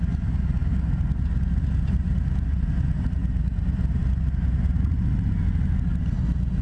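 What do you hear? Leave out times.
2020 Harley-Davidson Road King Special's Milwaukee-Eight 114 V-twin running steadily at low road speed, heard from the rider's seat as a continuous low rumble.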